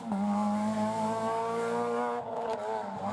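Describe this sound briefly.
Peugeot 106 rally cars' four-cylinder engines driven hard, revving up and dropping again and again through gear changes and lifts as one car after another passes.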